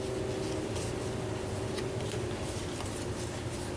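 1965 Bug House game cards being handled and laid down on a wooden table: a few short, soft ticks and slides of card on card, over a faint steady hum.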